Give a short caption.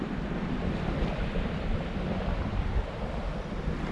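Wind blowing across the microphone over the wash of shallow sea water, a steady rushing noise.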